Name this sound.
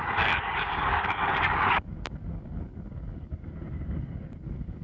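radio static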